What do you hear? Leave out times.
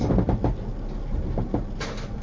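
Boat on the water with a steady low rumble of wind and water, over which come irregular knocks and rattles of fishing gear and boat fittings.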